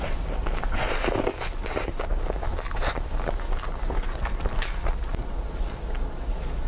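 Close-miked eating sounds: biting into and chewing a soft cream-topped pastry, with a denser crackling rustle about a second in. Scattered clicks and scrapes follow as dishes and containers on the table are moved.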